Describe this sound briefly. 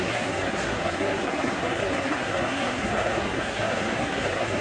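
Aquarium water moving with its filtration running: a steady rushing noise with a low hum beneath it.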